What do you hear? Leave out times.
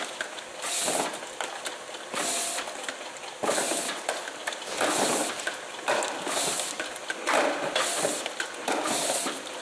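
Automatic front-and-back bottle labeling machine running.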